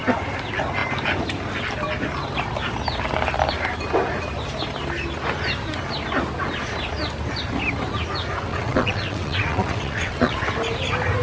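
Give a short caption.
A group of ducklings peeping and chattering continuously in many short overlapping calls, with quick clicks of bills pecking at feed in a plastic basin.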